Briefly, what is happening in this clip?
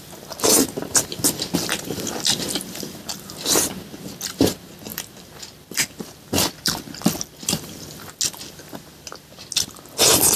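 Close chewing and crunching of food with the mouth open, with wet smacks and irregular sharp clicks.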